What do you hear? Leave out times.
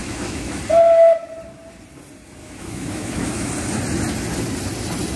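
Steam tank locomotive hauling a train of coaches past.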